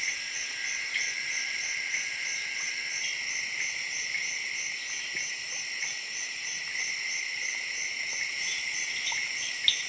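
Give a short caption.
Night-time insect chorus in a tropical forest.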